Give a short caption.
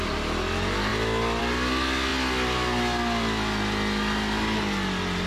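Motorcycle engine revving under load in deep mud, its pitch rising and falling.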